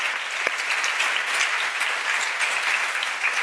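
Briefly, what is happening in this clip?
Sustained applause from a large seated audience in a wood-panelled hall, steady throughout.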